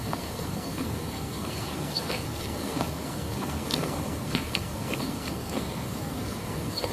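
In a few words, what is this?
ambience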